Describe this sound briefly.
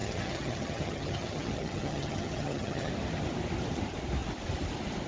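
Strong thunderstorm wind rushing steadily, with a low rumbling buffet of wind on the microphone.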